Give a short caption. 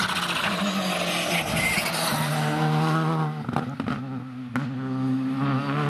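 Rally cars at full throttle on a tarmac stage, with the Skoda Fabia rally car first. The engines rev up hard, and each pitch climb breaks off and drops back as the next gear goes in. A few short sharp cracks sound between shifts.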